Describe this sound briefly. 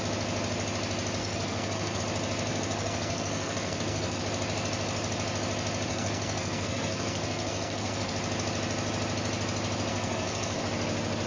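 Four-stroke single-cylinder diesel engine running steadily on a test rig, at an even pace with no change in speed or loudness.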